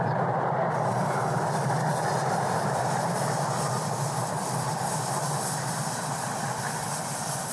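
A small 10¼-inch-gauge steam locomotive hauling its train: steady running noise with a hiss coming in about half a second in, fading slowly as it draws away.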